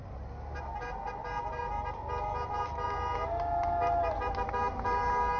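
Horn-like tooting, several pitched tones sounding together, starting about half a second in, growing louder and cutting off near the end, over a low rumble of wind on the microphone.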